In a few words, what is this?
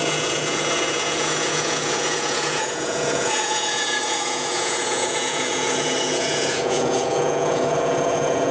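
band saw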